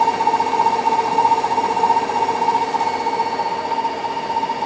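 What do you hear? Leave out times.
KitchenAid bowl-lift stand mixer running with a steady whir, creaming butter and sugar in its steel bowl.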